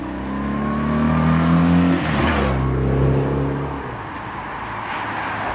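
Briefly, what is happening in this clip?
Race escort motorcycle passing close by.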